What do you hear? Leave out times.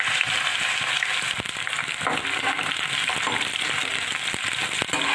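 Bitter gourd slices deep-frying in hot oil in a kadhai, a steady dense sizzle.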